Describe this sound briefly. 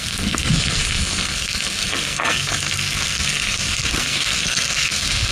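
Potatoes and red pepper frying in bacon grease in a cast iron Dutch oven, sizzling steadily.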